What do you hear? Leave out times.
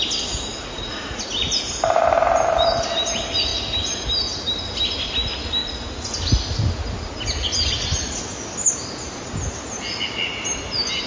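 Outdoor garden ambience of several songbirds chirping and trilling.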